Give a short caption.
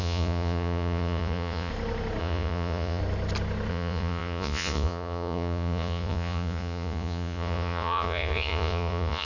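Yanmar mini excavator's diesel engine running steadily under load, with hydraulic whine shifting as the boom and bucket move.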